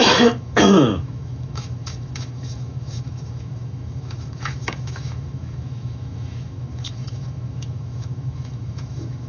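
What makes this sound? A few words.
cough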